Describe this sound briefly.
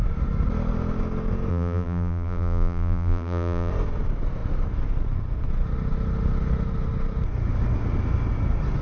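Bajaj Dominar 400 motorcycle's single-cylinder engine running under way.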